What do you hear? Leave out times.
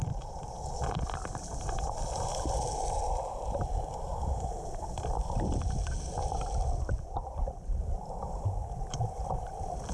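Underwater audio from a camera held in shallow water over a cobble bottom: a muffled, unsteady low rumble of moving water with frequent clicks and knocks.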